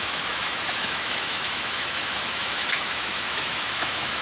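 Steady, even hiss of background noise, with one sharp click about three seconds in.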